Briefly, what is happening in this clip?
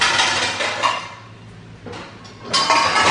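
Dishes and cutlery clinking and clattering as they are taken out of a dishwasher.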